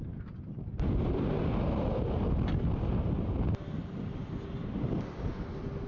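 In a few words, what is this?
wind, excavator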